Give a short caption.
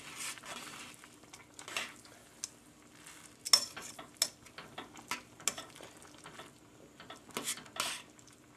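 Metal tongs clinking and scraping against a stainless steel saucepan while stirring instant noodles in broth, with scattered knocks.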